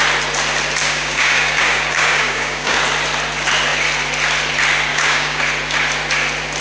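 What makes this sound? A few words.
applause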